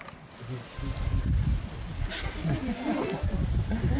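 Outdoor ambience: a low rumble building from about a second in, like wind on the microphone, with faint voices talking in the background.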